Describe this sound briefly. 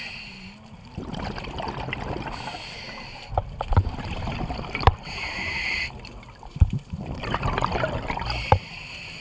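Scuba diver breathing through a regulator underwater.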